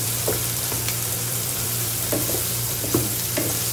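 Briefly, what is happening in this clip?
Diced tomatoes, onion and garlic sizzling in a non-stick frying pan as they are stirred with a slotted spatula, which scrapes and taps against the pan now and then. A steady low hum runs underneath.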